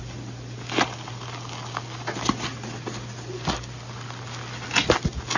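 Crisp, irregular crackles and snaps of a dry, brittle brown material being broken and torn apart by hand, thickest in the last couple of seconds, over a steady low hum.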